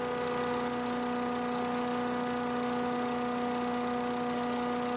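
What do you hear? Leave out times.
Craftsman 5-horsepower chipper vac running steadily under its own engine, its vacuum fan spinning. It holds one unchanging pitch throughout.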